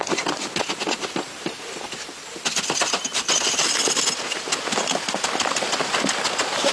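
A hoe chopping into packed sandy earth: a quick run of sharp strikes, a stretch of scraping hiss about two and a half seconds in, then more scattered strikes.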